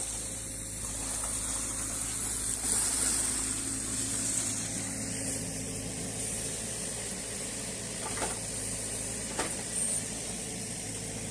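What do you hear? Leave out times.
New Holland Kobelco E50.2 mini excavator's diesel engine running steadily while the boom and ditch-cleaning bucket work, with a few short sharp knocks spread through.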